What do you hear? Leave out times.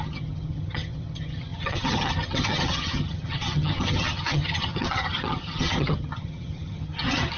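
Hands working a car stereo head unit and its wiring in the dashboard: irregular plastic clicks, knocks and scraping in several short spells, over a faint steady low hum.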